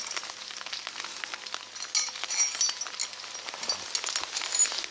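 Handling noise from adjusting the weights on a homemade balance scale: scattered light clicks, rustles and a few brief metallic clinks, over a faint steady low hum.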